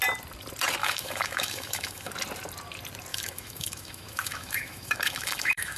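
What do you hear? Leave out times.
Beef soup boiling in a metal pot.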